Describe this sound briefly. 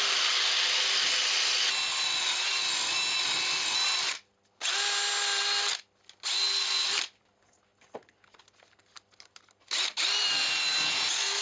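Hand wire brush scrubbing the rusty vise body in quick scratchy strokes.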